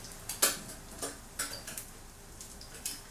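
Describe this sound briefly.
Metal cooking utensils clinking and clattering against a frying pan on the stove, irregular clicks with a few louder clacks, over a faint sizzle of food frying.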